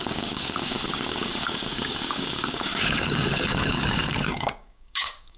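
Water bubbling and gurgling, growing louder about two and a half seconds in, then stopping; a short, sharp burst follows just before the end.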